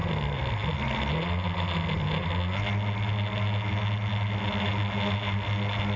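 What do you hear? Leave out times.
Blade 350 QX quadcopter in flight, recorded by its onboard camera: the motors and propellers make a loud, steady buzz. The pitch wavers and shifts up and down several times as the throttle changes.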